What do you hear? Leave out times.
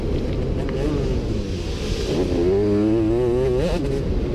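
Youth motocross bike engine heard close up from the bike itself, revving up and dropping back again and again as the rider accelerates, shifts and shuts off around the dirt track.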